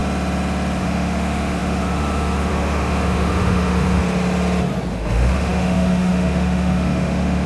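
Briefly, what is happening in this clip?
Tamrock Robolt 07 rock bolter running steadily.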